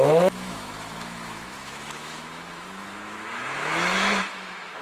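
A tuned car's engine revved hard, rising sharply in pitch and cut off abruptly about half a second in. Then another car's engine accelerates, rising to a peak about four seconds in and falling away.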